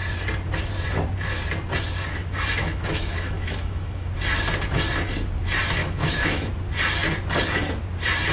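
Throttle cable and carburettor bell-crank linkage of an Austin Healey 100/4 being worked back and forth from the pedal: repeated short mechanical rasps and clicks, sparse at first, then about two a second from halfway on.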